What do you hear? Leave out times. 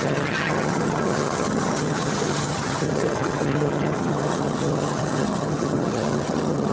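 Thunder from a lightning strike about five miles away.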